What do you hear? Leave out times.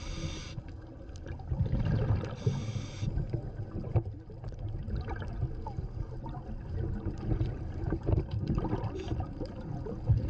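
Underwater sound of a scuba diver breathing through a regulator: several short bursts of exhaled bubbles at irregular spacing over a steady low rumble of moving water.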